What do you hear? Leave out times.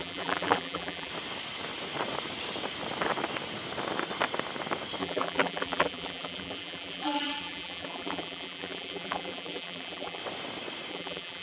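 Mumbai suburban EMU train running at speed, heard from aboard: a steady rushing hiss with the wheels clicking irregularly over rail joints and points.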